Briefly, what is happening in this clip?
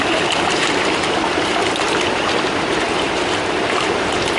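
A puppy splashing and pawing in shallow lake water.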